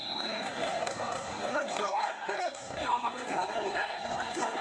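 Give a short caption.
Gym full of overlapping spectator and coach voices shouting during a wrestling bout.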